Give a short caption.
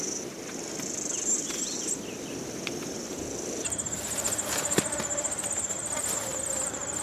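Insects trilling in a savanna ambience.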